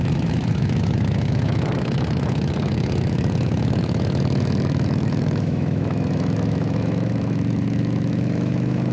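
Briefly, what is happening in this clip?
Harley-Davidson Sportster V-twin engines running loud under the camera rider.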